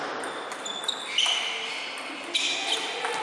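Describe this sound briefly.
Table tennis rally: the celluloid ball clicking off rubber-faced paddles and bouncing on the table, a few sharp hits with short pinging rings.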